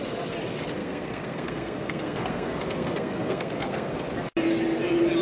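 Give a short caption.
Small live-steam garden-railway locomotive running.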